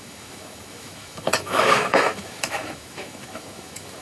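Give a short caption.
Ceramic bowls, a plate and a drinking glass being slid about and set down on a wooden table.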